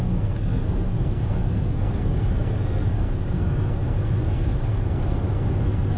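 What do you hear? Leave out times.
Heavy Western Star truck's diesel engine droning steadily at highway cruise under a full load, heard inside the cab together with road and tyre noise.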